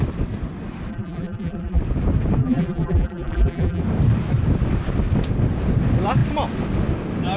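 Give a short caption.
Wind buffeting the microphone on a small motorboat under way on choppy sea, over the boat's running engine and the rush of water against the hull.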